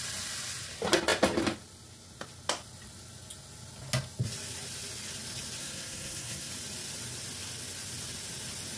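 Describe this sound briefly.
Shaved beef, mushroom and spinach stir-fry sizzling steadily in a frying pan, covered for most of the time by a glass lid.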